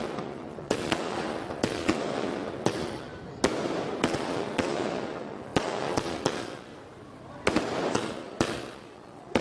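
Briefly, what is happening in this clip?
A 30-shot multicolour aerial fireworks cake firing.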